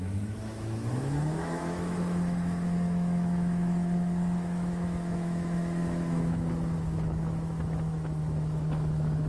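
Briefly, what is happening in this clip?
40 hp Mercury outboard jet running an aluminum jet boat, heard from on board close to the motor.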